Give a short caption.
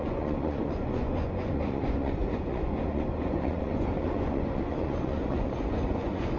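Freight train's container wagons rolling past close by: a steady loud rumble and clatter of steel wheels on the rails.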